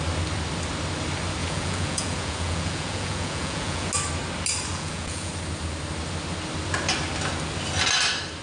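A metal spoon clinks against a steel karahi a few times, loudest near the end, over the steady noise of a gas burner and chicken boiling in water.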